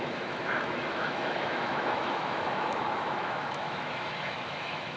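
Airbus A320-200 airliner's jet engines running at low taxi power as it turns slowly on the wet runway: a steady rushing whine, easing slightly near the end.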